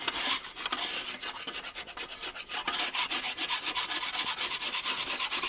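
Metal spatulas scraping an iron griddle plate in quick, repeated strokes as the plate is cleaned.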